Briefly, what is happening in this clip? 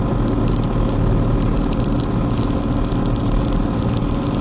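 A light aircraft's engine runs steadily at low power on the runway before takeoff, with slight shifts in pitch.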